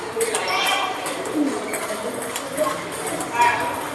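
Table-tennis balls clicking off paddles and tables at several tables at once, in quick irregular strikes, over the chatter of players.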